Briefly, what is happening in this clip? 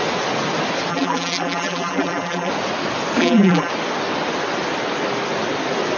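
Rushing river water over rapids, a steady wash of noise.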